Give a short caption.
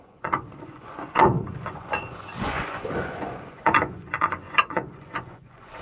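Hand-tool work on metal truck fittings: scattered clicks and clinks.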